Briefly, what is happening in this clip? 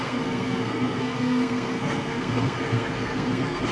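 Creality K1 Max 3D printer running while printing, a steady mechanical whir with a few steady tones.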